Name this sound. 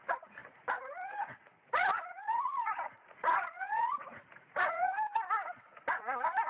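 dog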